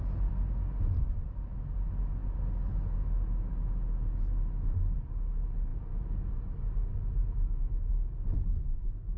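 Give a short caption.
Steady low road and engine rumble of a car driving, heard from inside the car, with a few brief knocks.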